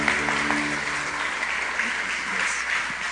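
Audience applauding, with a held keyboard chord that stops about one and a half seconds in; the applause thins toward the end.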